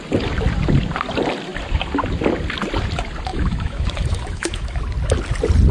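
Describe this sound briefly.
Kayak paddling.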